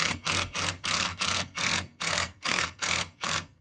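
Cordless impact wrench hammering in short trigger bursts, about three a second, on a wheel stud at the hub while trying to back out a stud conversion.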